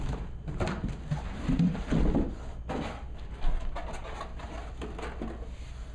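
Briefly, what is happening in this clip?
Cardboard shipping box and plastic bag being handled as a heavy 15-inch subwoofer is lifted out.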